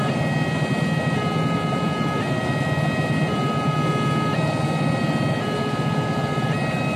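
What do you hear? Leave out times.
Level-crossing warning bell sounding a repeated alternating chime over the steady running noise of a passing KAI passenger train.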